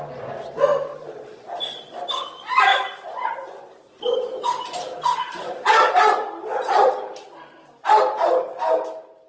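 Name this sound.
dog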